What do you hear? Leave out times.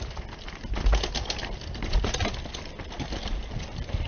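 Rockrider 540 ST mountain bike descending a dirt forest trail at speed: wind rushing over the microphone and tyres rolling on dirt make a loud, uneven rumble, with frequent clicks and rattles from the bike as it bounces over roots and bumps.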